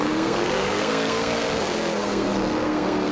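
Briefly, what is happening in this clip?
Car engine revving.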